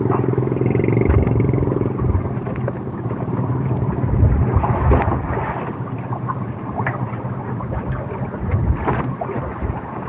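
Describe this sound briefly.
Small fishing boat's engine running steadily, with scattered knocks and handling noises from gear on the boat.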